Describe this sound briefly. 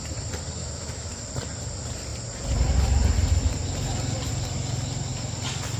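Insects chirring steadily in a high, even tone.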